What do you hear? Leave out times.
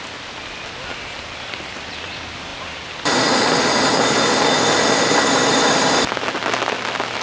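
Steady rain falling.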